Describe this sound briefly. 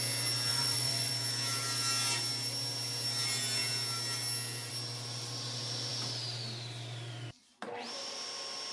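Table saw running and cutting plywood: a steady motor hum and high blade whine, with the rougher noise of the blade cutting through the sheet.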